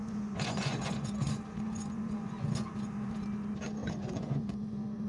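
Hitachi long-reach excavator's diesel engine running at a steady pitch, with scattered knocks and scrapes as the bucket pushes and drags rocky soil.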